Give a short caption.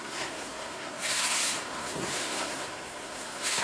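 Hands kneading a ball of fondant into powdered sugar on a countertop: rubbing and pressing sounds in several bursts.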